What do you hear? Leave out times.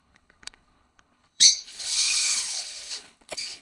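Small caged pet parrots giving harsh squawks.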